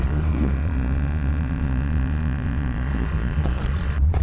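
Small electric motor of a live-bait bucket pump running with a steady whine over a low rumble, cutting off suddenly about four seconds in. The motor is turning, but the pump has failed.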